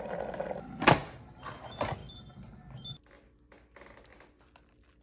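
Stainless steel bowl set down on a metal trivet inside the Instant Pot's steel inner pot: a sharp clank about half a second in and a second knock a second later, each with a brief metallic ring.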